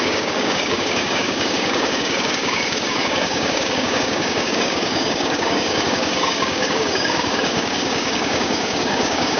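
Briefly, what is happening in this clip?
Riding lawn mower's small engine running steadily as the mower drives along, with a fast, even putter.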